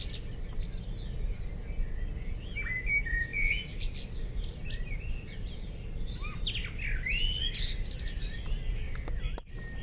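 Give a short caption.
Wild songbirds chirping and singing in a steady stream of short, high calls and trills, over a faint steady low hum.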